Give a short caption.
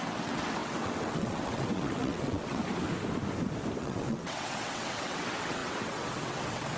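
Muddy water surging and splashing around a 2014 Range Rover Sport as it wades through a flooded track.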